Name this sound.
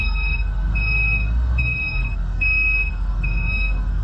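backup alarm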